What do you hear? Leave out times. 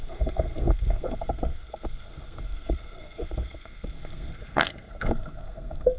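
Underwater sound picked up by a speargun-mounted camera in its housing.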